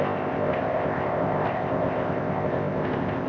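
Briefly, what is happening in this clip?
Heavy truck engine running steadily as the lorry drives, with a constant hiss over it.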